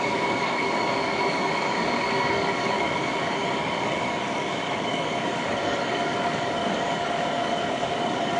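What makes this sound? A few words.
drone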